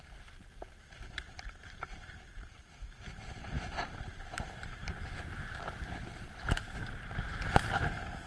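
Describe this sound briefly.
Skis running through deep powder snow, with wind rumbling over an action camera's microphone and frequent short knocks and clatter from the skis and the camera mount.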